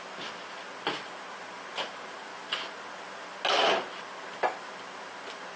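Scissors snipping window screen in short, sharp clicks about once a second. A little past halfway comes one louder, longer rustling clatter as the screen and parts are handled, followed by a single lighter click.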